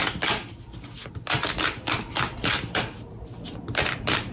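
Tarot cards being shuffled by hand: quick, crisp card snaps in three short runs with brief pauses between.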